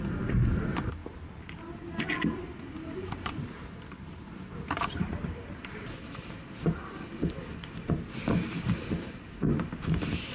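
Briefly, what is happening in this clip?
Light metal clicks, knocks and scrapes from handling a restored mini bench vise: its sliding jaw moved along the bar, and the sliding T-handles of its clamp screw and main screw worked back and forth.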